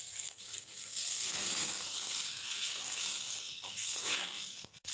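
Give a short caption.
Thick curry sizzling and bubbling in a small iron kadai over a wood fire, a steady hiss broken by a few sharp clicks as a metal spoon stirs and scrapes the pan.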